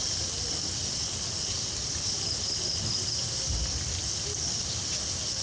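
Banana fritters deep-frying in hot oil in a kadai: a faint, steady sizzle.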